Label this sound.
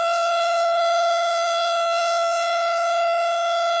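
siren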